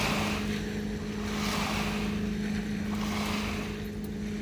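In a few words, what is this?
lake waves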